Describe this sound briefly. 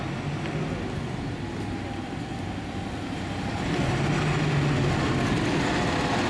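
Diesel single-deck bus pulling away and driving past close by.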